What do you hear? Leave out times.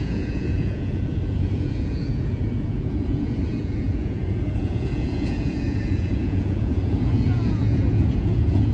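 Long double-stack intermodal freight train rolling past at speed: a steady rumble of wheels on rail, with faint high wheel squeals drifting in and out.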